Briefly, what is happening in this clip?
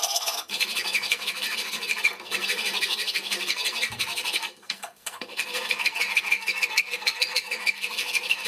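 Hand rasp and round file scraping across an oak hammer handle, stroke after stroke.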